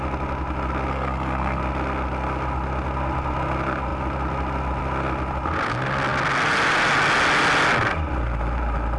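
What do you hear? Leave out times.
Junior dragster's single-cylinder engine idling steadily, picked up by a camera mounted on the car.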